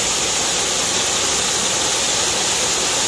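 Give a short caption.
Waterfall pouring over a sandstone ledge into a rock pool.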